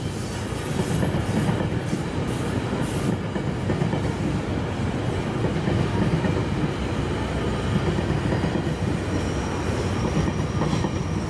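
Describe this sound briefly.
GO Transit bilevel commuter train passing at speed: a steady rumble of steel wheels with rapid clickety-clack over the rail joints.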